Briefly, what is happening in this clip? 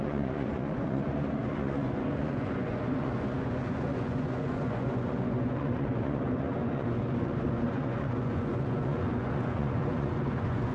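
Airbus A300 freighter's twin jet engines heard from the ground as it climbs away, a steady loud rumble with a few steady droning tones running through it.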